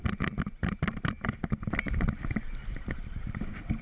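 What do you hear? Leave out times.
Rapid, irregular splashing and knocking against a plastic paddleboard while a hooked bass is fought to the board.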